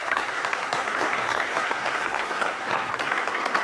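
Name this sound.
applause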